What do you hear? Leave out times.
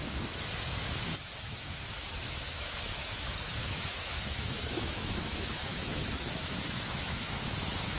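Steady rushing of an artificial waterfall pouring down a tall rock cliff, with a deep rumble underneath.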